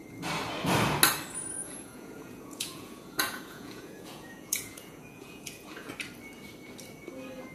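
Metal spoon scooping curry from a ceramic bowl: a loud scrape about half a second in, then a few sharp clinks of spoon on china.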